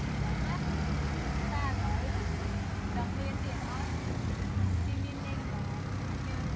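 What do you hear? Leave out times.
Engine and road noise heard from inside a moving auto-rickshaw: a steady low hum and rumble, with the sound of surrounding city traffic.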